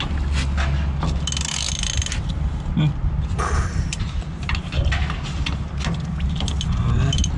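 Mechanism of a REO 6x6 wrecker truck working, heard just after its hydraulic oil tank has been refitted: a steady low drone with scattered metallic clicks and clanks, and a brief hiss about a second in.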